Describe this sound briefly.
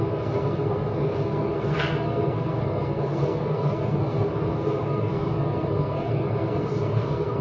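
Steady mechanical hum made of several constant tones, like an appliance motor or fan running without change. Three short, sharp knocks break through it.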